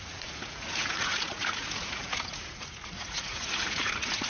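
Water sloshing and splashing in irregular bursts, with a high hissing wash between them.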